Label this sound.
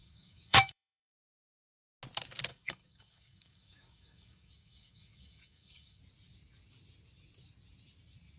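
air rifle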